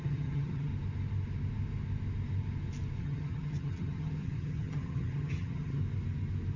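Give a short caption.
Steady low mechanical rumble, with a few faint light ticks.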